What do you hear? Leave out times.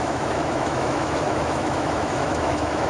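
Steady cabin noise of a Boeing 737-800 in flight.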